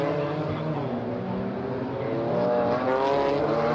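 GT4 race car engines running on track, several notes overlapping; one rises in pitch a little past halfway as a car accelerates.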